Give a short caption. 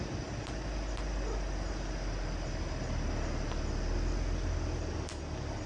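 Popcorn kernels popping in the heat of molten lava.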